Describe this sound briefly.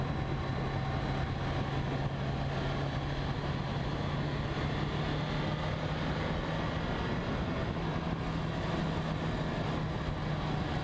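BMW K1300R's inline-four engine running steadily at road speed, heard from on the bike, with wind rushing over the microphone.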